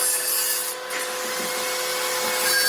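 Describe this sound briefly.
Table saw running with a steady hum, its spinning blade crosscutting small wooden slats at an angle.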